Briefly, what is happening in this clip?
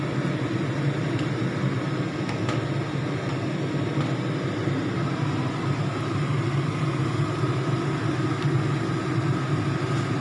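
A steady low machine hum.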